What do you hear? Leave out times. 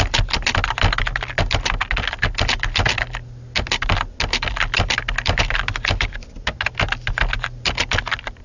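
Rapid typing on a computer keyboard.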